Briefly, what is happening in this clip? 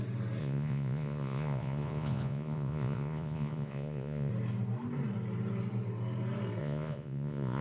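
Offshore racing powerboat's engines running flat out, a loud steady drone with slight shifts in pitch.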